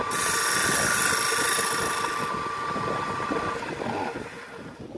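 Electric motor of a small wood lathe running with a steady whine while the burl-wood piece spins, with a louder hiss for about two seconds near the start. The whine stops a little under four seconds in as the lathe is switched off and winds down.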